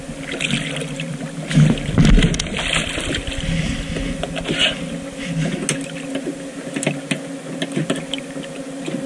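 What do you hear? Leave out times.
A boat's motor running at a steady pitch, with scattered knocks and thumps over it.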